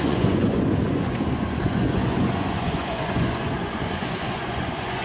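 Volkswagen Touareg SUV crawling slowly over loose rock and gravel: a steady low engine rumble with the noise of tyres rolling on stones.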